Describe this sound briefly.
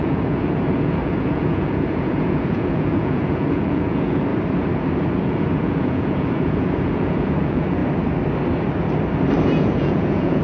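Steady jet airliner cabin noise in flight: engine and airflow noise heard inside the cabin, unchanging throughout.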